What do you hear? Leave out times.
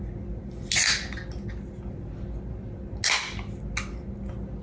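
Aluminium soda can of ginger ale being opened.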